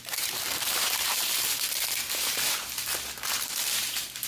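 Small plastic bags of diamond painting drills crinkling and rustling as they are handled, with irregular crackles throughout.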